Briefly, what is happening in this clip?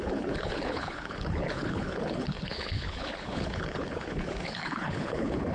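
Kayak paddles dipping and splashing on a river in the rain, with rain spattering on the water and the boat and some wind on the microphone.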